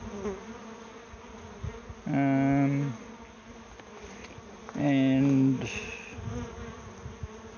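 Honey bees buzzing around the entrance of a small nuc hive, with two loud buzzes of steady pitch, each under a second long, about two and four and a half seconds in, as bees fly close past the microphone.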